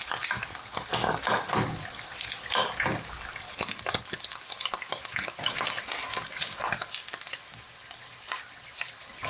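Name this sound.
frying eggs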